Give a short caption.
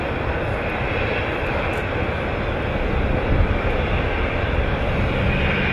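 Steady, loud mechanical rumble.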